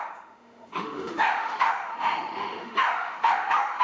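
Jack Russell Terrier puppy barking at a moving broom in a rapid string of short, high yaps, about nine, with a brief pause about half a second in.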